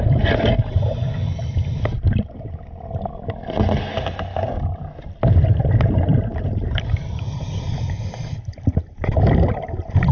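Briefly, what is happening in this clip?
A scuba diver breathing through a regulator underwater.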